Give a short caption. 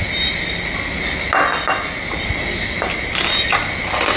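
Cooked crab shells being cracked and picked apart by hand and chewed, giving irregular sharp cracks and crunches. A steady high-pitched whine runs underneath.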